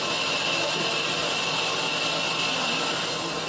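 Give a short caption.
Large sawmill band saw running steadily with a high-pitched hiss as it resaws walnut. Wooden blocks knock onto its metal table a few times.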